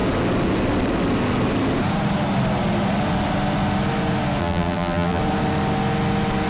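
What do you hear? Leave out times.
Vermeer TG7000 tub grinder running, its engine and grinding of logs making a steady heavy machine noise.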